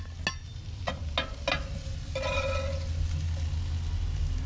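Metal tongs clicking against the grill grate and a ceramic plate as sautéed peppers and onions are lifted off, with a faint sizzle beneath. There are five sharp clicks in the first two seconds, then a brief squeaky scrape about halfway through.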